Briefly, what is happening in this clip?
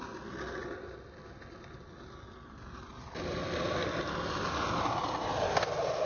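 Skateboard wheels rolling over rough concrete, with sharp clacks of the board. The rolling noise starts and stops abruptly several times where separate takes are cut together.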